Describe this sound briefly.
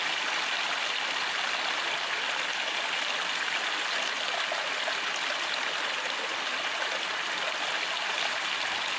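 River water pouring over rock and sticks at a small beaver-dam waterfall, a steady rushing and splashing that stays even throughout.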